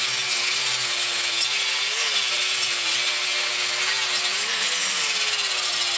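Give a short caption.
Angle grinder running against the steel truck frame, its motor whine wavering in pitch as the disc bites into the metal.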